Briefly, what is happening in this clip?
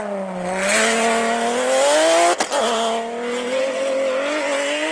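A rally car's engine approaches with revs rising and falling through the gears, drops low as it slows into the corner.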